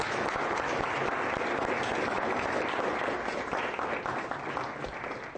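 Audience applauding, many hands clapping together at a steady level, then thinning out slightly near the end.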